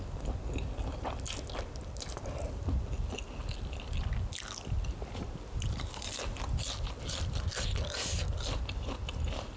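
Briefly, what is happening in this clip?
Close-miked eating of a spicy rice-noodle salad: chewing with wet mouth sounds and frequent sharp crunchy bites all through.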